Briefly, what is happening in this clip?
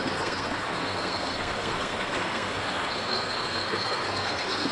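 River water running over stones, a steady rushing, with small birds giving short high chirps again and again.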